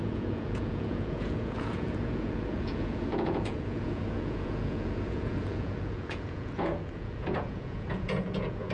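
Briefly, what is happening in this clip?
A truck engine idles steadily in the background, with scattered sharp metallic clanks and clicks as a winch bar works the trailer's strap winches to loosen the load straps.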